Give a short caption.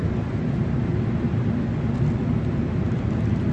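Laminar flow hood blower running, a steady even rush of air. Faint paper-towel rustles come now and then as plastic grain bags are wiped down.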